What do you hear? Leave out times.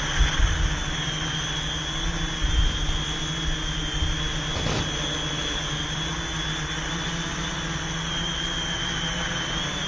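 WOV Y6 500 coaxial Y6 multirotor (six electric motors and propellers) in flight, giving a steady high whine that wavers slightly in pitch as the throttle changes.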